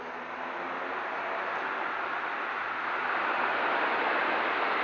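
Dash 8 Q400's two PW150A turboprops and six-bladed propellers spooling up toward takeoff power, growing steadily louder. A low propeller drone at the start gives way to a rising rushing noise as power builds.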